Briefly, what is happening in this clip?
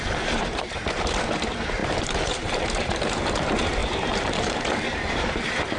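Mountain bike descending a rough, technical dirt trail: knobby tyres rolling over dirt and roots, with the bike rattling and many sharp knocks from impacts throughout.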